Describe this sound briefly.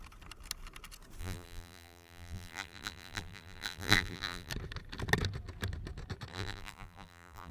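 Screwdriver turning out the screws of a motorcycle's plastic headlight cowl: irregular small clicks and scrapes of metal on screw heads and plastic.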